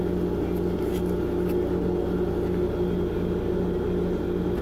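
Steady low electrical hum, with a few faint dry rustles of a hand working flour and sticky dough in a plastic bowl about one to two seconds in.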